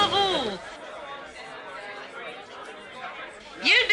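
A woman's voice finishes a phrase with a long falling pitch in the first second, then faint chatter of voices in the room.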